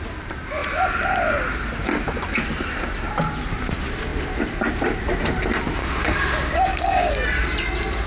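A dove cooing twice in the background: a short run of soft, rising-and-falling notes about a second in and again near seven seconds in. Scattered faint clicks and smacks sound over otherwise near silence.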